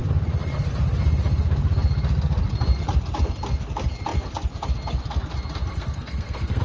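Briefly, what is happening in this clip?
The 24-horsepower diesel engine of a sand-laden công nông truck chugging as it drives.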